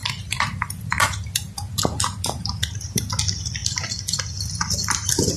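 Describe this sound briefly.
A group of young rabbits nibbling and crunching leafy greens and stalks: faint, quick, irregular crunches overlapping one another.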